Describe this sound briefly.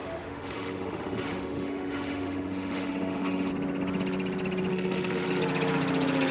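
An aircraft passing overhead.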